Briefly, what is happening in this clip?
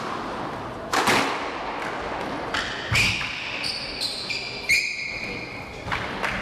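Squash rally in a reverberant hall.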